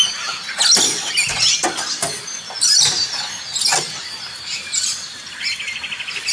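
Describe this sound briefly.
Many wild birds chirping and calling in bushland, with a few sharp knocks scattered through as people handle the camper trailer.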